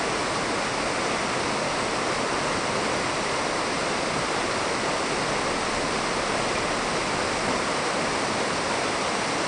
Fontaine de gauche à la place du Martroi, Orléans (45 - France)
16 May 2011, 11:07